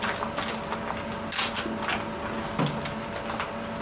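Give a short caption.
Kitchen handling sounds while meat-wrapped rice balls are made: scattered irregular clicks and knocks of utensils and containers, with a brief rustle, over a steady faint hum.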